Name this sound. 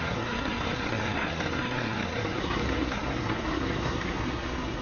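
engine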